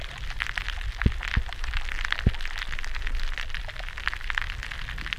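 Dense, continuous crackle of sharp underwater clicks picked up by hydrophones in shallow seawater, with a few deeper knocks about a second and two and a half seconds in. The recordists suspect shell-dwelling mollusks pumping as they filter-feed at favourable tides, but they are not sure.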